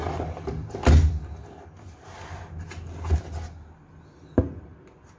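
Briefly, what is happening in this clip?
Handling noise: an RII mechanical keyboard and its cable being shifted about in its cardboard box, with a few scattered knocks and rustles.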